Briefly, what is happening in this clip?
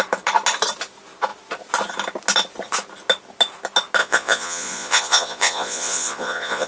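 A metal spoon stirring a yogurt marinade in a ceramic bowl, scraping and clinking against the bowl in quick, irregular strokes.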